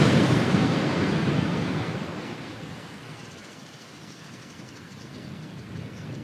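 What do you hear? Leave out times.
Sea waves breaking on a sandy beach.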